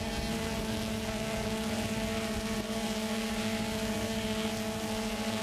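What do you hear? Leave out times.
DJI Phantom 2 quadcopter's electric motors and propellers whining on the onboard camera's microphone.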